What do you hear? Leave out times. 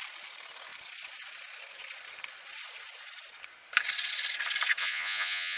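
The cast-iron frog of a Stanley Bailey No.5 plane rubbed back and forth on sandpaper to clean off rust, a gritty scraping in long stretches with short pauses and a few sharp clicks.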